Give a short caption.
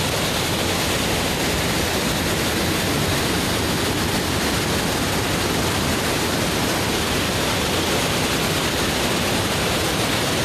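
Steady roar of rushing water from a waterfall cascading over rock ledges into a creek.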